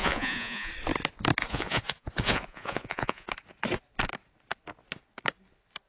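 Handling noise close to the microphone: rustling with a rapid run of sharp clicks and knocks, thinning after about two seconds to scattered single clicks.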